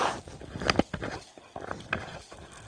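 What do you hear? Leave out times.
Handling noises at a workbench: a scatter of light clicks and taps.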